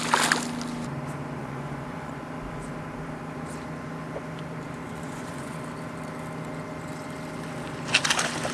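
Steady hum of a bass boat's electric trolling motor, its pitch stepping down about half a second in, with two sharp knocks at the start. Near the end a hooked bass splashes at the surface twice.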